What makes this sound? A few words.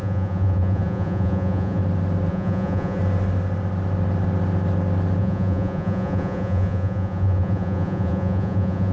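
ferry engine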